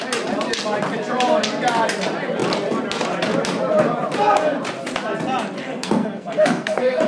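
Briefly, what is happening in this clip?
Arnis sticks striking each other and the fighters' padded armour and helmets in quick, irregular flurries of knocks during a full-contact sparring bout, with onlookers' voices in the room.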